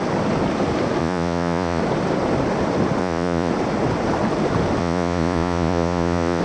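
Steady rushing of a trout river's flowing water, an even noise without distinct events.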